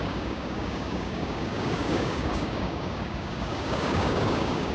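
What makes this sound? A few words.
sea waves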